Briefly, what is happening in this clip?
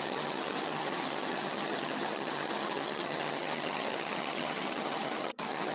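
The Varovitets waterfall: thin streams of water falling over a mossy limestone cliff onto rocks and into a pool, giving a steady rushing splash.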